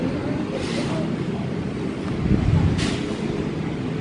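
Low, steady rumble of motor vehicle noise, with two brief sharp scuffs, one about a second in and one near three seconds.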